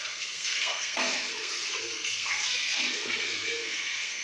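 Water running steadily, with a single sharp click about a second in.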